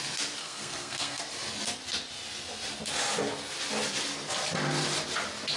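Blue painter's tape being peeled off a tiled shower wall and bunched up in the hands: an irregular run of short crinkles and ticks.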